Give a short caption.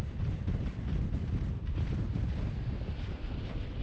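Wind buffeting the microphone on an exposed mountain top: a loud, continuous low rumble that rises and falls in gusts.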